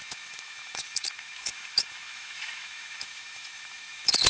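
Fingers handling a laptop: faint, scattered clicks and taps, with a quick run of louder clicks near the end.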